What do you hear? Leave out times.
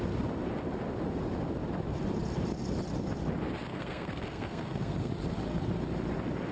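Indoor rental go-kart's engine running at full throttle, heard from the kart itself, its note wavering slightly as the kart goes through the corners, with wind noise on the onboard microphone.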